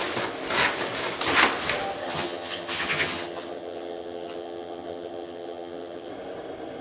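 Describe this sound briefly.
A cat rolling in catnip inside a cardboard box, its claws and body scratching, scraping and bumping against the cardboard.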